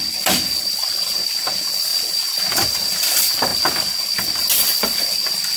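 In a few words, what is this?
knocking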